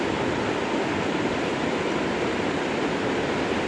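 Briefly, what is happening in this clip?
Steady rush of river water pouring over a low rock ledge.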